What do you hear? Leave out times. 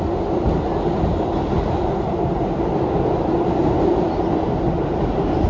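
R62A subway train running on the rails: a steady rumble of wheels and car body, with a few low thumps.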